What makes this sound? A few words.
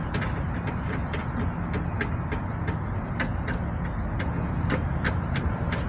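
chicken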